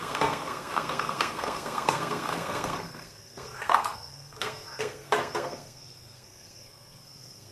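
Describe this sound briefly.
Hand-operated vegetable chopper being worked.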